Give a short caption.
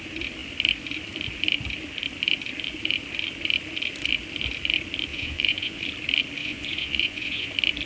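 A chorus of frogs calling in a rapid, even pulse that runs throughout.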